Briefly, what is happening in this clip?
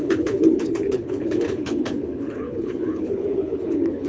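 A flock of domestic Banarasi pigeons cooing continuously, many birds overlapping in a low, steady chorus.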